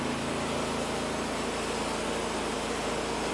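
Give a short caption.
Gasoline engine of a Norwood LumberMate LM29 portable band sawmill running steadily while the mill head is pushed along a log, sawing lumber.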